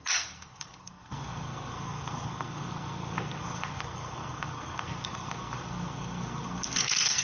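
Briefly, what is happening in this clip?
Sharp plastic clicks and snaps as the toy car-wash playset and a die-cast car are handled and set in place.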